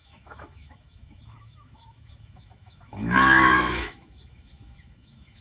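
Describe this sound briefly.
Young cattle mooing.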